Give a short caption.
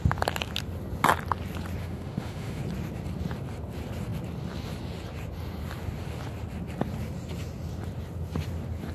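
Footsteps and clothing rustle of a person walking with a handheld phone, with scattered clicks of handling noise on the microphone.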